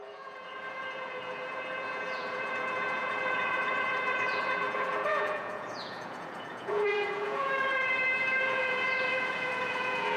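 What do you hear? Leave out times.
Ram's-horn shofar sounding long, sustained blasts over a steady background of noise.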